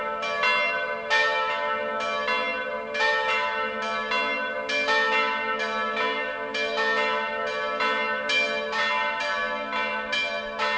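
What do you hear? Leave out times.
Three post-war bronze church bells from the Lera foundry, tuned to A, B and C sharp, swung together in a full peal (distesa). Their clappers strike in a dense, irregular, overlapping stream of strokes over a steady hum.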